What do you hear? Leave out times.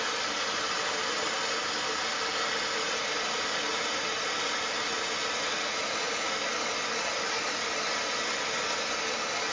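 Handheld propane torch burning with a steady hiss, its flame heating a copper pipe joint to sweat solder into it.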